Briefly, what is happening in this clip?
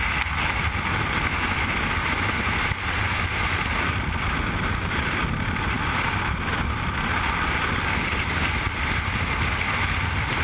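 Jump plane's engine and propeller droning through the open door.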